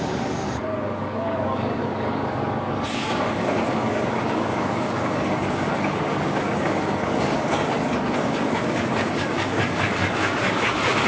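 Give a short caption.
Log debarking machine running and stripping the bark from a spinning rubber-wood log: a loud, steady mechanical clatter.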